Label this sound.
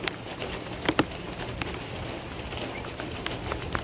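rain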